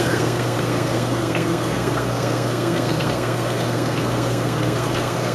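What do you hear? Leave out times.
Aquarium water trickling and pouring steadily, with faint drips and small splashes over a steady low hum.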